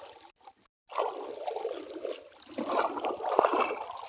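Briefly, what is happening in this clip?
Legs wading through shallow river water: repeated sloshing and splashing.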